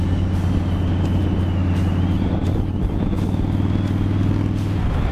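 Harley-Davidson Dyna's V-twin engine running steadily at highway cruising speed, heard from the saddle with wind rushing past.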